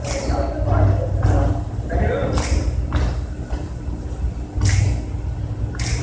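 Indistinct voices echoing in a large hall, over repeated low thuds.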